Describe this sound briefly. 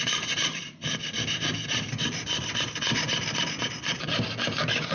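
Jeweler's saw cutting through a thin metal sheet with rapid, even back-and-forth strokes, piercing out the background of an engraved pendant design. There are a few brief pauses as the blade is repositioned.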